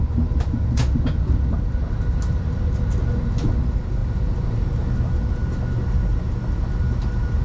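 Amtrak Acela passenger train running, heard from inside the passenger car: a steady low rumble with a faint thin steady tone above it, and a few short clicks and ticks in the first half.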